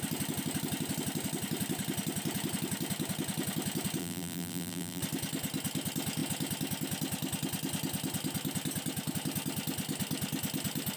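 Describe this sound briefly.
Small single-cylinder OHV four-stroke engine running steadily on an open exhaust pipe with no silencer, an even firing beat throughout, while its carburettor is being adjusted.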